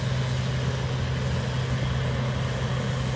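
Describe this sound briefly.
Heavy diesel engine of a farm vehicle running steadily at a constant speed, a low even drone heard from inside the cab.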